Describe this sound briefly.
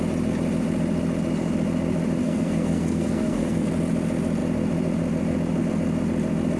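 Steady drone of a landing craft's diesel engines running under way.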